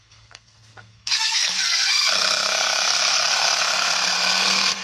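Cordless DeWalt driver driving a screw through a 2x4: about a second in, the motor spins up with a rising whine, then runs loud and steady for about two and a half seconds before stopping abruptly.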